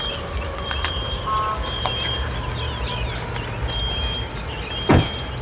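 Outdoor background of a steady low rumble with faint high chirps, broken by a sharp click about two seconds in and one loud thump near the end.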